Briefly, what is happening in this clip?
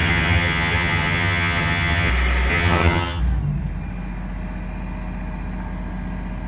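Compact soil vacuum sucking soil and air up its hose with a loud, rushing hiss over a low machine hum.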